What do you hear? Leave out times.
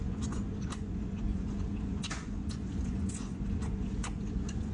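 Close-miked chewing and biting of skewered seafood, with many wet mouth clicks and a few longer hissy sucking noises.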